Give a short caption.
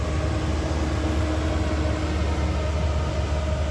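HAMM 3410 single-drum vibratory road roller's diesel engine running steadily: a loud, heavy low drone with a steady hum over it.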